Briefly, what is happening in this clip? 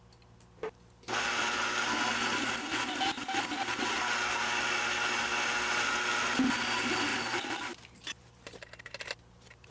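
Mini metal lathe taper-turning a mild steel bar.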